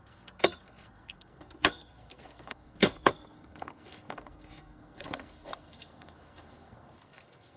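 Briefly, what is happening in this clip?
Metal clinks, clicks and rattles of a Snow Peak IGT table frame and its legs being handled and assembled.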